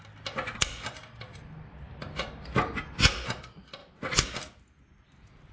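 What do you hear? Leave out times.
Irregular sharp clicks and taps of a pointed metal marking tool against the painted steel radiator support, marking where a bolt hole will be drilled.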